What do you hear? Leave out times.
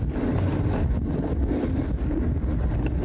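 Wind rushing over the camera microphone of a moving bicycle, a loud, steady low rumble with no change in pitch.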